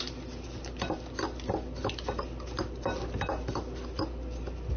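Metal spoon clinking and scraping against a bowl while stirring a dry spice mix. There is one sharp clink at the start, then lighter irregular clinks two or three a second, which die away near the end.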